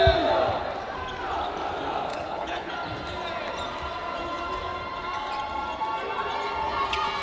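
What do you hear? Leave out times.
Cloth dodgeballs bouncing and thudding on a wooden court floor during play.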